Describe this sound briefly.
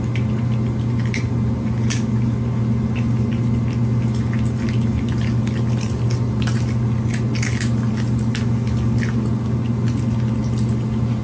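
A cat crunching pieces of dry kibble: irregular crisp crunches, over a steady low hum.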